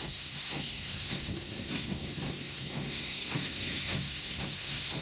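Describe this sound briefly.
GWR 2800 class 2-8-0 steam locomotive No. 2857 starting away with its train, its open cylinder drain cocks hissing loudly.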